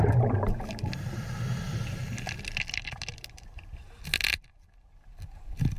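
Underwater sound of a scuba diver breathing through his regulator: a low rumble fading early on, a hiss, then loud gurgling bubble bursts about four and five and a half seconds in.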